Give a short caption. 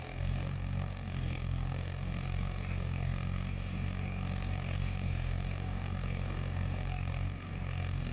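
Swaraj 843 XM tractor's three-cylinder diesel engine running steadily under load while pulling a tined cultivator with the lever fully down, holding its rpm without dropping.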